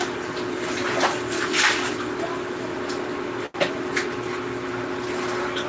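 Dishes and a steel basin knocking and clinking as they are handled at a kitchen sink: a few sharp knocks, the loudest about one and a half seconds in, over a steady hum.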